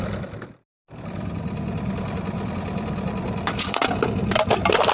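A car's engine idling with a low steady hum, which drops out briefly about a second in. From just under four seconds, an aluminium drink can crackling and crunching in a quick run of sharp cracks as the car's tyre rolls onto it and flattens it.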